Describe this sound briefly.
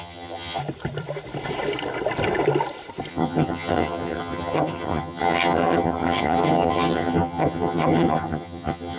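Underwater sound of scuba divers under lake ice: exhaled air from regulators bubbling and gurgling.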